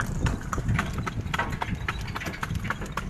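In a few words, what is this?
horse hooves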